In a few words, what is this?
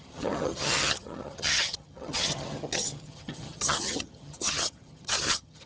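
bark scraper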